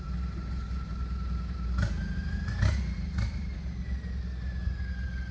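Off-road vehicle's engine running low and steady, with a whine that rises in pitch about two seconds in and then slowly falls back. Three sharp knocks come around the rise.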